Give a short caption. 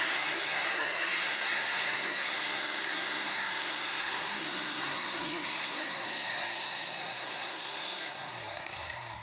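GMC Pro Stock 4x4 pulling truck's engine at full throttle, hauling the weight-transfer sled.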